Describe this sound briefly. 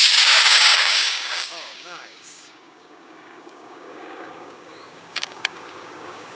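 Model rocket motor burning at lift-off.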